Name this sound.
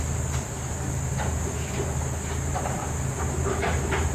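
hum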